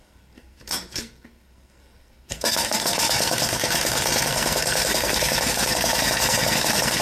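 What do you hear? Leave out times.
Flame-licker vacuum hot air engine of a model helicopter kit: a few separate clicks.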